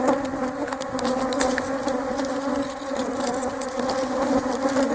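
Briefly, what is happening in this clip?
Many honeybees flying close around the microphone.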